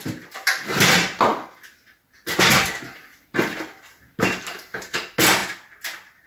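Plastic parts of an air conditioner being handled: about ten irregular knocks and clatters, the loudest right at the start.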